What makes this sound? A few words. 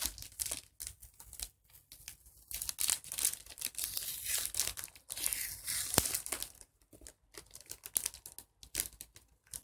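plastic packaging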